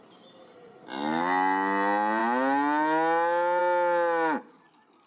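A cow mooing: one long, loud moo of about three and a half seconds starting about half a second in, rising slowly in pitch and dropping sharply as it ends.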